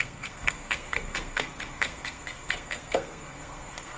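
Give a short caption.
Chef's knife chopping garlic on a plastic cutting board.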